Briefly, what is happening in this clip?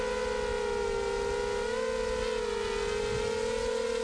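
The brushless motors and propellers of a 250-size FPV racing quadcopter whining steadily at close range, the pitch wavering slightly with throttle as it flies low.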